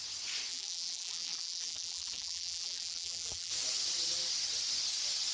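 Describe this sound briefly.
Compressed-air gravity-feed spray gun hissing steadily as it sprays clear varnish onto a headlight lens.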